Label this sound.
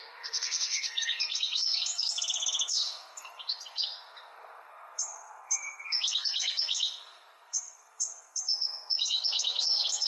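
songbird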